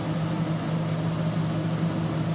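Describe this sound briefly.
Steady electric hum of commercial kitchen equipment.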